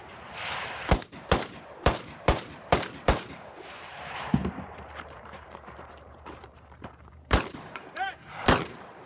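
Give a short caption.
Rapid gunfire from a 3-gun competition stage, dozens of sharp shots in quick strings with short pauses between.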